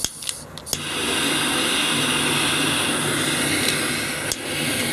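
Handheld butane torch being lit: a few sharp clicks in the first second, then the flame hisses steadily. One more click comes about four and a half seconds in.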